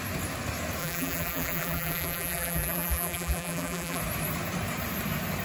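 Motorized HO-scale model railroad turntable running, its small electric drive motor and gearing giving a steady whir and hum as the bridge slowly rotates.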